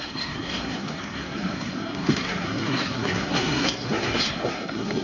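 Seaton Tramway's narrow-gauge electric tram no. 12 rolling slowly past at close range, its wheels rumbling and rattling on the rails, with sharp knocks and clinks now and then. The noise swells as the tram draws alongside.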